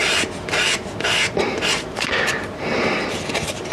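Coarse side of a sanding stick rubbed over the end of a small wooden dowel, rounding its edge: faint rasping strokes, about two a second.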